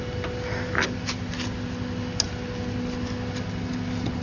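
Peterbilt rollback tow truck's diesel engine idling with a steady hum. A few sharp clicks and scuffs come from footsteps and strap handling on the steel diamond-plate bed.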